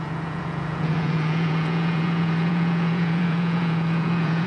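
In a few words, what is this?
car engine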